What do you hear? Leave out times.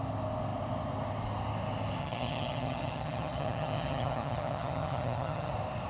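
Diesel engines of a New Holland combine harvester and a John Deere tractor running steadily at harvesting work.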